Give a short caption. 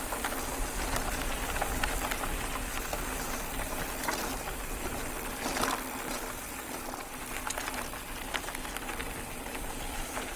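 An e-mountain bike rolling over a rough forest trail: tyres crunching on dirt and twigs, with frequent small clicks and rattles from the bike over a steady low rumble.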